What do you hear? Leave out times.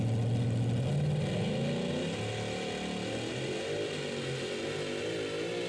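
Super modified four-wheel-drive pulling trucks' engines running at high revs. The first note holds steady.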